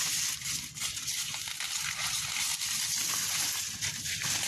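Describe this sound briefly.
Dry corn leaves, stalks and husks rustling and crackling as ears of corn are picked by hand.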